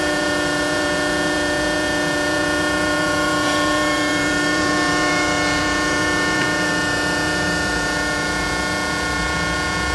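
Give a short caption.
Steady hum of a 135-ton Cincinnati CNC hydraulic press brake's hydraulic pump running idle, with several held tones over a low rumble.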